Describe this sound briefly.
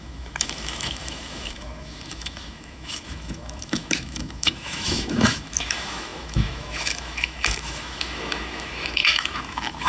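Hard, crunchy red slime being squeezed and pressed by hand, giving irregular crackles and clicks, with a few sharper pops. The slime is stiff, more like a putty, and hard to crunch.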